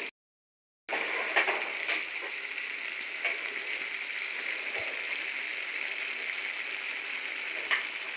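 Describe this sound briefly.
Mola fish chorchori sizzling and bubbling in a metal karai, a steady frying hiss with occasional taps and scrapes of a spatula against the pan.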